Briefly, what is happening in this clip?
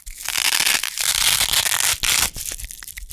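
Wide hook-and-loop (Velcro) tape being peeled apart by hand again and again: a crunchy, crackling rip as the hooks pull out of the loops.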